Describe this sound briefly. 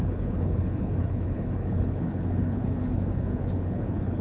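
Steady low mechanical hum of an engine or generator running, with a faint thin high whine over it.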